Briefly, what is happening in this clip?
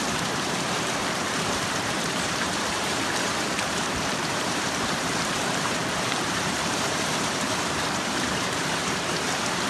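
Mountain river rushing over rocks, a steady even rush of water.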